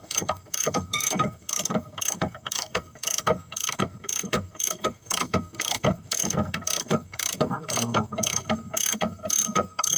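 Socket ratchet wrench clicking fast, about four clicks half a second in uneven strokes, as a bolt on an excavator's track roller is turned.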